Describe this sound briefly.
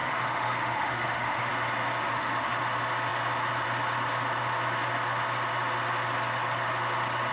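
Metal lathe running at a steady speed with a strong low hum, spinning the blued workpiece so a layout line can be scribed on its face.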